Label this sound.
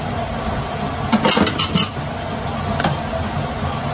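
kitchen utensil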